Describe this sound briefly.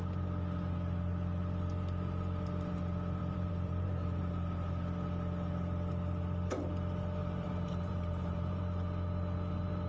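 Fishing boat's engine running steadily, a constant low hum.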